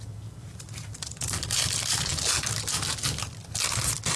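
A foil trading-card pack wrapper being torn open and crinkled by hand. After about a second and a half of quiet it starts, in a string of sharp, irregular crackles and rips.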